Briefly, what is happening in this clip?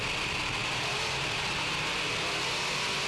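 Dirt-track race car's V8 engine running hard under racing load, heard from inside the cockpit: loud and steady, its pitch wavering slightly.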